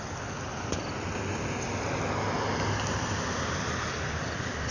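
A car approaching on the street, its tyre and engine noise building over the first few seconds. A single sharp click comes about a second in.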